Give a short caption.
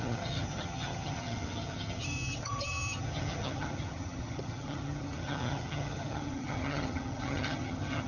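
Komatsu hydraulic excavator's diesel engine running under load, swelling and easing again and again as it digs and lifts limestone blocks, with scattered knocks of rock against the bucket.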